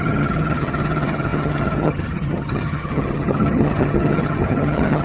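A vehicle engine running steadily while moving slowly along a rough dirt track.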